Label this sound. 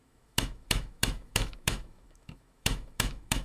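screwdriver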